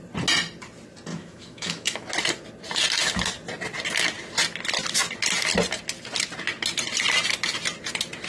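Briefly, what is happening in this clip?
Paper butter wrappers crinkling and tearing as sticks of butter are unwrapped and pieces dropped into a nonstick electric skillet.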